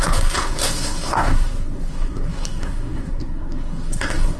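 Upper Deck Clear Cut hockey trading cards being flipped through and set down by hand: a few light, sharp clicks and rustles, spaced out with quiet gaps between.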